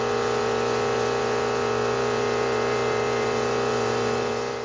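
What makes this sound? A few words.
industrial vacuum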